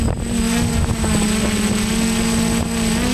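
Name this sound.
drone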